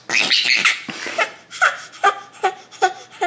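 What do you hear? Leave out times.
Baby laughing hard.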